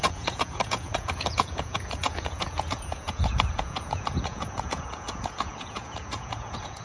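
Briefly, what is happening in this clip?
A ridden horse's hooves clip-clopping on asphalt in a quick, even rhythm, over a low steady rumble.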